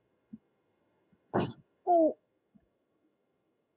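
A short clatter of dropped objects, followed about half a second later by a brief voiced exclamation.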